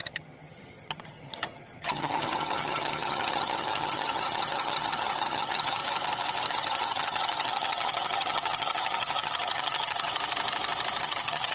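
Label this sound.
reciprocating saw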